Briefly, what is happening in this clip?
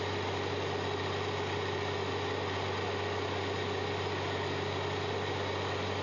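Borewell drilling rig's engine running steadily under load, a constant loud drone with a deep hum and a steady higher tone over it.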